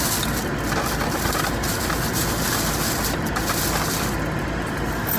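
Steady background noise inside a parked car, with a few faint soft clicks.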